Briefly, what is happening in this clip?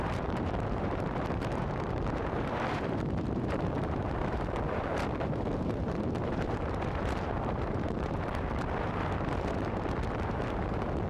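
Loud, steady wind rush buffeting a helmet-mounted camera's microphone during a skydive.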